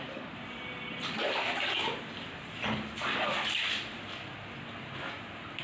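Water splashing on a wet golden retriever during a bath, in two short spells of splashing and sloshing, with a single sharp click near the end.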